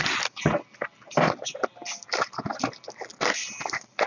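Foil-wrapped trading-card packs crinkling and rustling as they are handled, in short irregular bursts, the loudest about three and a half seconds in.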